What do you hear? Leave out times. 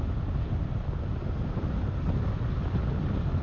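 Wind rumbling over the microphone of a camera on a moving car, with steady road noise from the drive.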